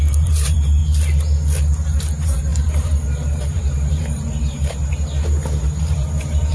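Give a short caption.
Chewing and small clicks of food being handled and dipped in a sauce bowl, over a steady low rumble and a continuous high-pitched insect drone.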